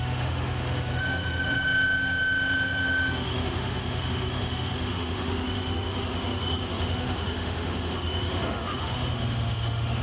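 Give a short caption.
Truck-mounted Scavenger street sweeper running its equipment: a steady engine and vacuum-blower hum.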